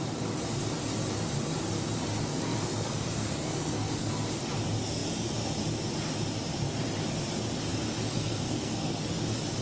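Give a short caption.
Polyurea spray equipment in a spray booth running: a Graco Fusion air-purge spray gun fed by a Graco Reactor E-8p proportioner.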